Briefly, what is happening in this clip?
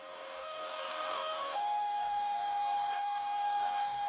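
An RC model Audi TT's motor and spinning wheels during a held-in-place burnout, giving a loud, steady high-pitched whine.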